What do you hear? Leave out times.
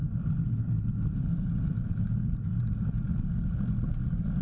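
Steady, muffled rumble of a mountain bike rolling over a dirt trail, tyre and wind noise picked up close to the front wheel, with a few sharp clicks and knocks from the bike over bumps.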